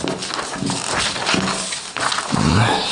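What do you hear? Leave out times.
Short rustling and clicking noises.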